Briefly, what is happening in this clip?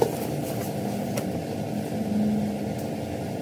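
Steady low rumble of room noise, with faint muffled voices and a few light knocks.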